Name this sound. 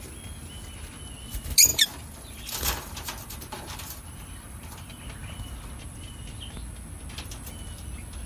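lovebird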